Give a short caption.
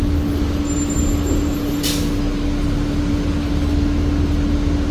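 Cabin sound of a New Flyer C40LFR natural-gas city bus under way: the engine runs up in pitch as the bus gathers speed.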